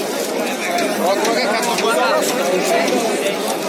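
Background chatter of several people talking at once, with no single voice close to the microphone.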